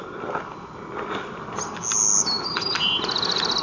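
A songbird singing from about halfway in: high whistled notes stepping down in pitch, then a fast trill. Faint outdoor background noise runs underneath.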